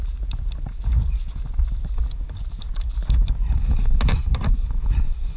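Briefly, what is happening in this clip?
Wind buffeting an action camera's microphone while snowboarding downhill, with the board scraping and hissing over the snow and occasional knocks as it hits bumps.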